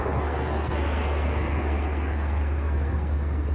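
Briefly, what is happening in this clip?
A distant passing vehicle.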